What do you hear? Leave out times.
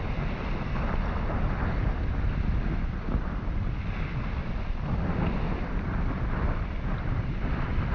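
Wind buffeting the microphone over the steady rush of sea water around a small fishing boat's hull.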